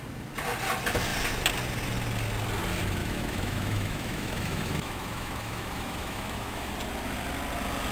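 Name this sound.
van engine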